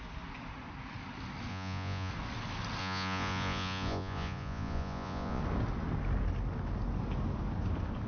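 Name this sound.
car horn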